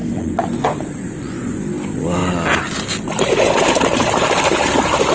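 Muddy water splashing and sloshing as a hand scrubs a plastic toy vehicle in a shallow puddle, in rapid irregular splashes that start a little past the middle. A few light plastic knocks come earlier, as the toy is handled.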